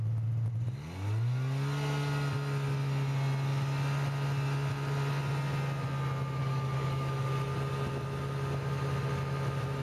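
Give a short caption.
Snowmobile engine running along a trail.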